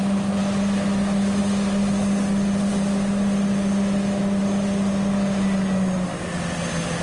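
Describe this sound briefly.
1973 Caterpillar 983 Traxcavator's diesel engine running steadily under load as the track loader climbs a slope with a full bucket.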